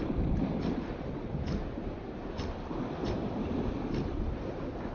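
Sea waves washing and breaking against shoreline rocks, with wind buffeting the microphone. A few faint sharp ticks sound over it about a second apart.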